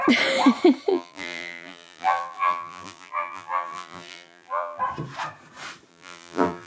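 A dog barking, then yapping and whining in a string of short calls.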